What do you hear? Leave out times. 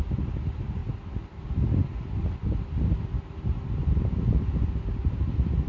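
Low, uneven background rumble with a faint steady hum.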